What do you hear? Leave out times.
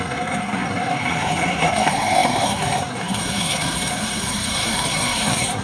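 Wood lathe running steadily with a motor hum as a wooden spindle spins.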